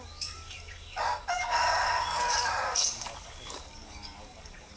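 A rooster crowing once: one long call lasting about two seconds, starting about a second in.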